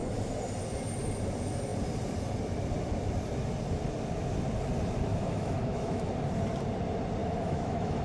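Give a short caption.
Korail Line 3 3000-series Mitsubishi GTO-VVVF electric multiple unit heard from inside the car as it gathers speed.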